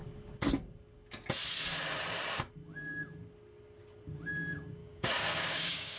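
Tormach 440 mill's automatic tool changer swapping in a probe. Short motor whines ramp up, hold and ramp down as the axes and tool carousel move, with sharp clunks. Two loud hissing blasts of compressed air, each about a second long, come from the pneumatic drawbar releasing and gripping the tools.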